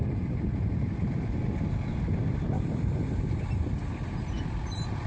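Small narrow-gauge diesel locomotive's engine idling steadily.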